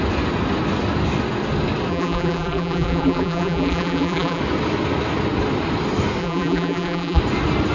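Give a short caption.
Steel roller coaster train running along its track and climbing the lift hill, a loud, steady rumble.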